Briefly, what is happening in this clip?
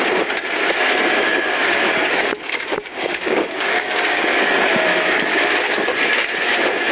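Rally car driven flat out on a gravel stage, heard from inside the stripped cabin: the engine revs up and drops repeatedly through gear changes, over a constant rush of tyre and road noise with many short knocks and rattles from the car going over the rough surface.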